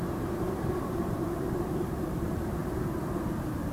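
Car engine running, a low steady rumble heard from inside the car, with a faint held hum that fades near the end.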